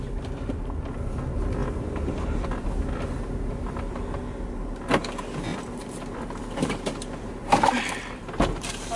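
Car idling, heard from inside the cabin as a steady low rumble, with several sharp clicks and knocks of things being handled, mostly in the second half.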